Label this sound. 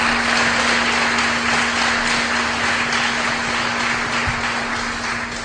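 audience applause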